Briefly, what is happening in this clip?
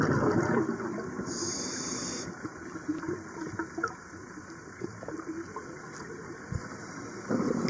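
Scuba diver breathing through a regulator underwater.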